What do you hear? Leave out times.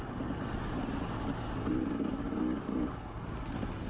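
Husqvarna TE300 single-cylinder two-stroke dirt bike engine revving up and down again and again while being ridden on trail.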